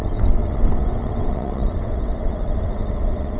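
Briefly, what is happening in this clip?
Vehicle engine and road rumble heard from inside the cab as the vehicle speeds up from walking pace to about 20 mph.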